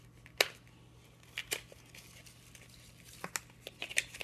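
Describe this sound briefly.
A pen and its case being handled over a box of shredded paper filler.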